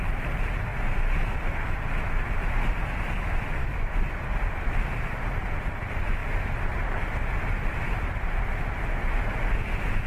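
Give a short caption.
Steady road noise of a car driving along a city street: tyre rumble and wind on the moving car, a continuous low rumble with a hiss above it.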